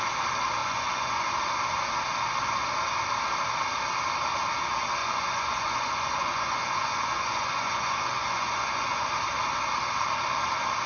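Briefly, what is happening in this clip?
Steady hiss of air flow and fans from a Finetech Fineplacer Core BGA placement and rework station.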